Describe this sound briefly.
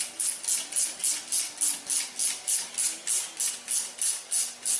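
Ratchet wrench clicking as it turns the screw of a clutch spring compressor on a Turbo 400 transmission's direct clutch drum.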